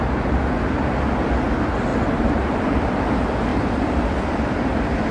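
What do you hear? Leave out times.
Steady road traffic noise: cars passing on a city road, a continuous rush of engines and tyres.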